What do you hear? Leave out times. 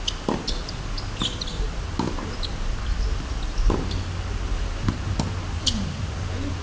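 Tennis ball struck or bounced on a hard court.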